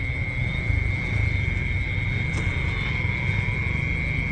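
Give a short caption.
Steady high-pitched drone of night insects calling without a break, over a continuous low rumble.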